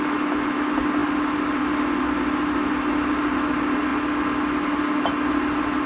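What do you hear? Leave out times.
Steady hum of a running appliance, one low tone over a light hiss that never changes.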